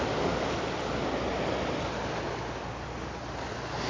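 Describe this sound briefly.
Sea surf washing against the breakwater rocks, with wind buffeting the microphone.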